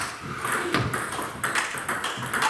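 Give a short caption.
Table tennis balls clicking off bats and bouncing on the tables in quick back-and-forth rallies, with voices talking in the background.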